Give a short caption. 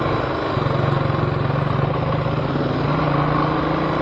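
Off-road vehicle engine running under way, its revs rising and falling unevenly.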